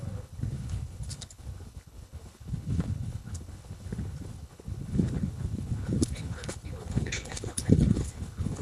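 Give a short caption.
Hoofbeats of a ridden Tennessee Walking Horse moving over a dirt arena, a run of repeated clip-clop footfalls.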